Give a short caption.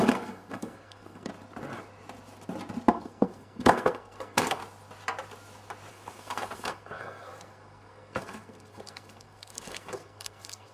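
Handling noise of a metal box and papers.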